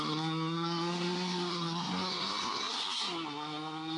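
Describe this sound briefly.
Historic rally car's engine driven hard.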